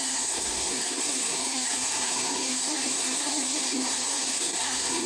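Shower running: a steady hiss of spraying water.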